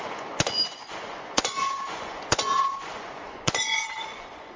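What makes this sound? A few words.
steel target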